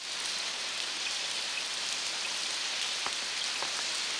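Steady rainfall cuts in suddenly and keeps up an even hiss, with a few single drops ticking now and then.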